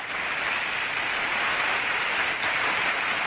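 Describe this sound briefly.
Heavy rain pouring down and splashing on waterlogged ground and puddles, a dense steady hiss.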